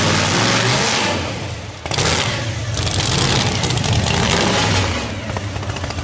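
Blown, alcohol-injected 547 cubic inch Boss big-block V8 of a 1970 Ford Torino Cobra pro street car, running at full throttle on a drag-strip pass. It dips briefly and comes back suddenly about two seconds in, and eases off a little near the end as the car gets farther away.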